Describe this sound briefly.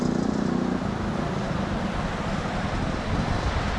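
Steady rushing noise of a swollen, fast-flowing river in flood.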